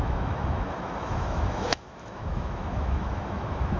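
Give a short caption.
Golf eight-iron striking the ball on a full approach shot.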